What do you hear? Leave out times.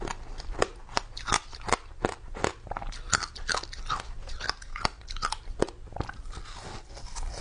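Frozen passion fruit ice being bitten and chewed: a dense, irregular run of crunching and cracking as the ice breaks between the teeth.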